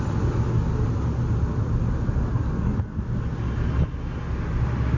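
Twin turboprop engines of an ATR airliner running at low taxi power as it rolls along the runway, a steady low drone with propeller rumble.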